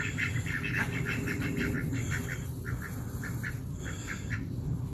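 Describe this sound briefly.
Ducks quacking in rapid runs that come and go, over a steady low background hum.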